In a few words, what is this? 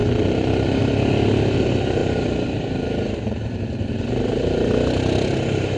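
ATV engine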